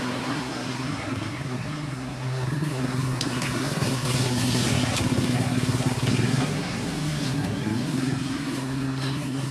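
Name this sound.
engine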